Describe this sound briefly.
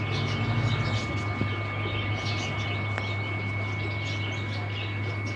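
Steady electric hum of an aquarium air pump, with a faint high whine over a constant hiss.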